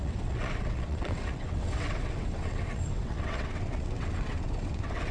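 Wind rumbling over the microphone, with soft crunching sounds about every half second or so.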